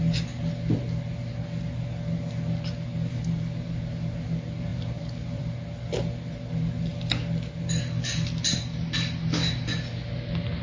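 A kitten eating fish from a plastic tub: scattered small sharp clicks and crunches of teeth on fish bones and the tub, coming faster for a couple of seconds late on, over a steady low hum.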